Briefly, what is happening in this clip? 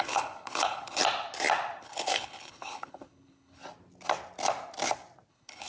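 Kitchen knife chopping a yellow onion on a wooden cutting board: about a dozen irregular knocks of the blade on the board.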